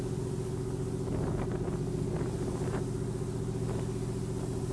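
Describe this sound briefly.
A canal passenger boat's engine drones steadily at cruising speed.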